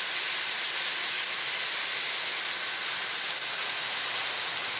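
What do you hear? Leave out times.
Heavy rain pouring down in a steady hiss.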